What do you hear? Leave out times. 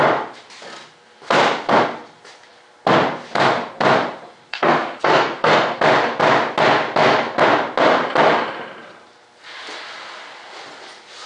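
Mallet tapping repeatedly on a thick fiberglass mold to pop the moulded fuselage half loose.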